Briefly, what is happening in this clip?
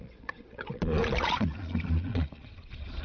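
Muffled sloshing and gurgling of water heard through a camera held just below the surface.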